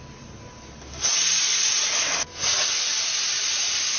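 Pressure cooker whistling: steam jets out of the weight valve with a loud hiss from about a second in, breaking off briefly once, as the cooker vents at full pressure while cooking chickpeas.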